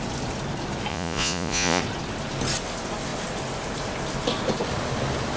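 Steady hiss of a restaurant kitchen, with several sharp clatters of a knife and dishes as fried chicken is laid onto a bowl on a plate.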